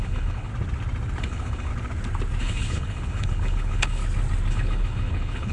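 A small boat's motor running steadily with a low, even drone.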